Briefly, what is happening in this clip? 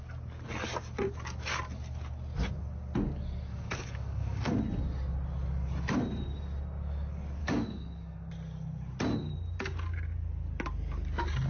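Homemade big hammer with a steel-strapped hardwood head and a steel handle striking a trailer's spring shackle and hanger, to jar a misaligned bolt hole into line on a tandem axle install. It lands a series of heavy blows.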